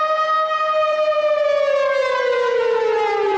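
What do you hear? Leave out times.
Civil defense siren sounding a wail, the danger alarm.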